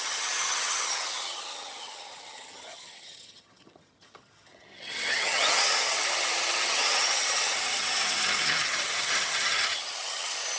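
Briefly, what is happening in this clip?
Old corded Black & Decker electric drill boring a twist bit through the steel tube of an engine hoist frame, with cutting oil on the bit. It runs in two spells with a pause between. Each time the motor's whine rises as it spins up and falls as it slows, over the noise of the bit cutting into the steel.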